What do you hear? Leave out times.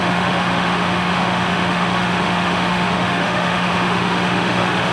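1970 International Harvester 1456 tractor's turbocharged six-cylinder diesel engine idling steadily.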